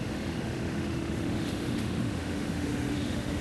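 Steady low machine hum, an even drone without change.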